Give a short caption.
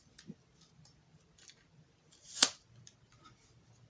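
Plastic and metal clicks and taps of a small aluminium tripod being handled, its legs folded together and its plastic leg clips snapping, with several louder snaps spread between lighter taps.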